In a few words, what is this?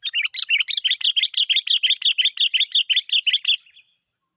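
bulbul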